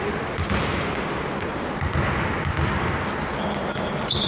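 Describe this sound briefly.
A basketball bouncing on a hardwood gym floor during play, with repeated short dribble knocks, high sneaker squeaks from players cutting on the court, and players' voices calling out.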